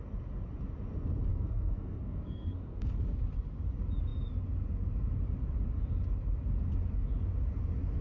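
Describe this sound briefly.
Steady low rumble of a Volkswagen Polo GT TSI being driven, heard from inside the cabin: engine and tyre noise.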